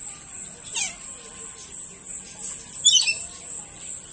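Two short, high animal chirps, each falling in pitch, about two seconds apart, over a steady high-pitched drone.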